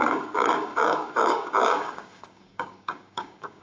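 Squeaks of a filled rubber balloon being rubbed and squeezed between two hands: five squeaks in a steady rhythm, about two and a half a second, ending about two seconds in. Then several light, quick taps of fingertips on the balloon.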